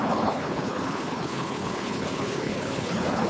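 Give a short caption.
Steady outdoor background noise.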